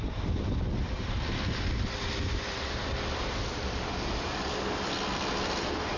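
Car driving with wind rushing over a car-mounted camera's microphone: a steady low rumble of wind and road noise that eases a little about two and a half seconds in.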